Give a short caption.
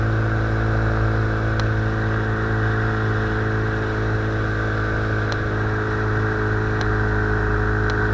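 Outboard motor running steadily at cruising speed, pushing an inflatable boat upriver.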